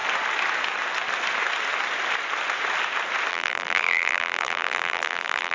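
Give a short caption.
Steady applause from a large crowd, a dense crackle of many hands clapping.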